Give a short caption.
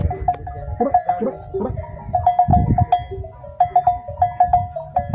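Metal bells on camels' neck collars clanking at an uneven pace as the animals move, each stroke ringing briefly, over a low rumbling underneath.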